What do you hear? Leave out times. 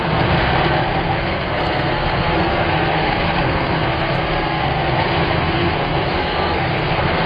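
An engine idling steadily: a constant, even mechanical rumble with a few brief small swells in level.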